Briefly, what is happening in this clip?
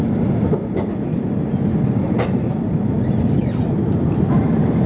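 Mau–Anand Vihar Superfast Express (22539) running through a station yard, heard from an open coach doorway: a steady rumble of wheels on the rails with a few irregular clacks as the wheels cross rail joints and points.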